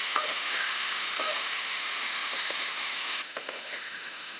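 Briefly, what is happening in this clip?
Snake meat and vegetables sizzling as they are stir-fried in a metal wok with a spatula.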